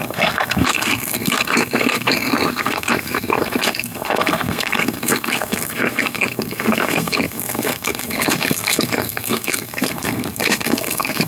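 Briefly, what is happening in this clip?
Close-miked chewing of a big mouthful of grilled pork rib meat wrapped around cold noodles with cucumber: irregular wet crunching and smacking.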